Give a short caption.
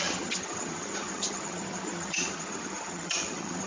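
Baby swing clicking as it sways on its ropes.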